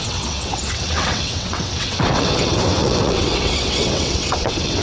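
A steady, high-pitched chorus of insects, with a louder scrape about two seconds in and a few sharp clicks near the end.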